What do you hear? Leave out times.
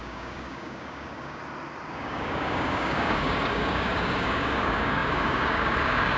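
Car sounds.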